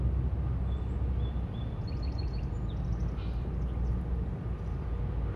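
Steady low engine rumble of a small log-boom tug working among floating logs, with a few short bird chirps in the middle.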